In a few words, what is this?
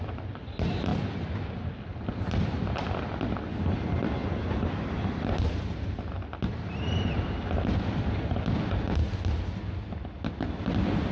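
fireworks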